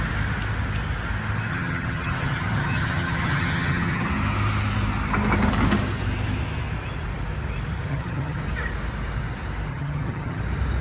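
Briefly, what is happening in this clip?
Outdoor ambience: a steady low rumble with five short rushing bursts.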